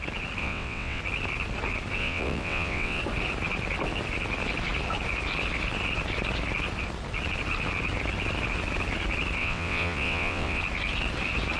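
A steady, high-pitched trilling night chorus used as night-time ambience. It breaks off for a moment about six and a half seconds in, and a few faint clicks sound over it.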